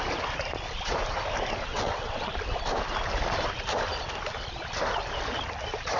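Bamboo polo basket trap being plunged into shallow water and lifted again, splashing about once a second, with water pouring off the basket between strokes.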